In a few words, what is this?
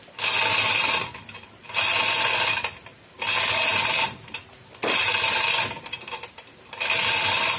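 chain hoist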